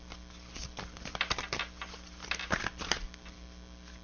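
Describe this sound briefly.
A tarot deck being shuffled and handled by hand.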